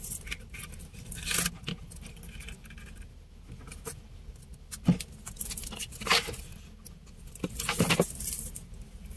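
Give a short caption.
Sparse crafting handling noises: raffia tassels and paper rustling and scraping under the hands, with a few sharp taps in between.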